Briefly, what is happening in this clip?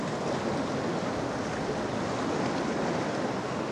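Choppy sea washing and lapping around a kayak, a steady rush of water with waves breaking against nearby rocks.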